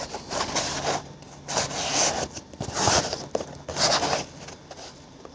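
Rustling and rubbing as a new football boot is handled and turned over in the hands, in four short bursts about a second apart.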